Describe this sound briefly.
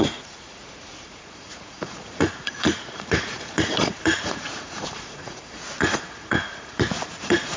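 Camp gear being handled and stowed in a canvas backpack, a hatchet among it.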